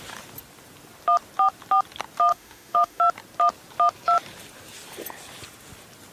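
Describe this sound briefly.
Mobile phone keypad being dialled.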